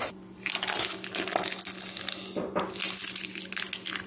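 Foil cheese-sauce pouch crinkling and crackling as it is handled and squeezed out over cooked pasta, in irregular crackles starting about half a second in.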